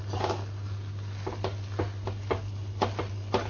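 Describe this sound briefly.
Metal spatula stirring grated dry coconut through thick, hot sugar syrup in a pan.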